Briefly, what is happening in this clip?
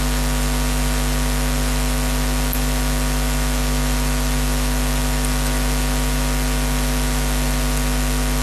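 Steady electrical mains hum, a low drone with a ladder of higher overtones, at an even level throughout, with a couple of faint ticks.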